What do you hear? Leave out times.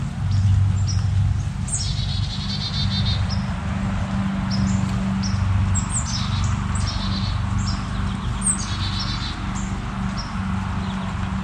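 Small songbirds chirping and calling, many short high chirps with a few brief trills, over a steady low rumble.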